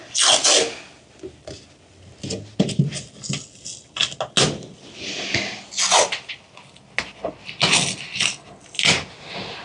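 Adhesive tape pulled off the roll in about five sharp rips, with rubbing and rustling between, as the tape is pressed on to hold a glued PVC corner bead against an outside wall corner.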